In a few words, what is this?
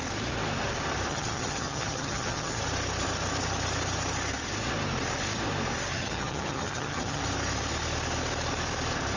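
car engine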